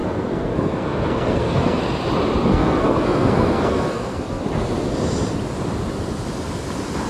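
Surf washing onto a beach, with wind buffeting the microphone as a steady low rumble.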